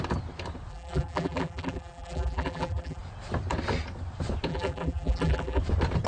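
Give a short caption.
Ratchet work on the Loctited 18 mm rear-seat bolts of a Dodge Ram: metal clicking while a bolt is worked loose.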